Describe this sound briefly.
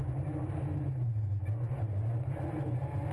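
Škoda 130 LR rally car's rear-mounted four-cylinder engine driven hard, its revs rising and falling through the gears.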